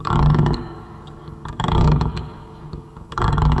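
Three loud hits about a second and a half apart. Each starts sharply with a deep rumble and a noisy crash on top, then dies away.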